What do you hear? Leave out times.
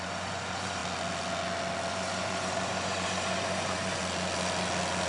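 John Deere tractor's diesel engine running steadily under load while dragging a weighted pulling sled across dirt, growing gradually louder as it comes nearer.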